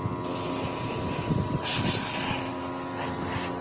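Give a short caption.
Compressed-air gravity-feed spray gun hissing in bursts as it sprays tractor panels.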